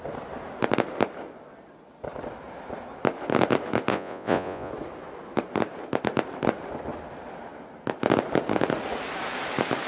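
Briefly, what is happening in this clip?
Aerial firework shells bursting in a finale barrage: volleys of rapid sharp bangs and pops, with brief lulls between salvos.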